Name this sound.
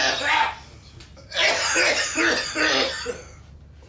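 cough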